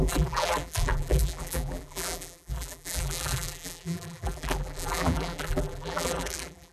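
Gold-bar-shaped cardboard trading-card box being handled on a desk mat, its outer sleeve slid off: a run of short rustles, scrapes and light knocks.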